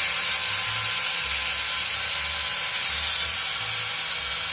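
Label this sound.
angle grinder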